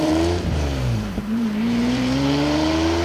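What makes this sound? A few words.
car engine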